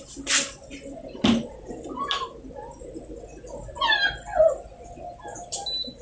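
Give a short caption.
Induction cooktop's control panel beeping after its switch repair.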